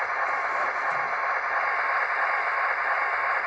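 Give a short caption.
Sound decoder in an H0-scale model of a ČSD T477 diesel locomotive playing its diesel engine running sound through the model's small speaker, a steady hissy drone.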